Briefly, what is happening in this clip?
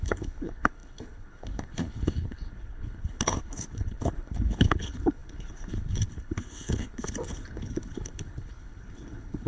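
Underwater sound of spearfishing gear: a few sharp knocks of the speargun and shaft against rock.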